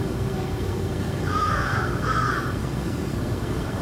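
A bird calling twice, two short calls of about half a second each, over faint steady room hiss.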